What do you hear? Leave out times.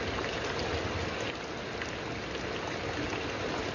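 Heavy rain falling on a corrugated metal roof, a dense, steady hiss.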